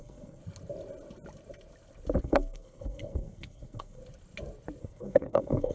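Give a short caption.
Underwater sound through a waterproof action-camera housing.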